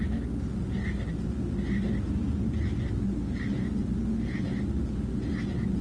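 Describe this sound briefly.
Felt-tip marker drawing small spirals on paper.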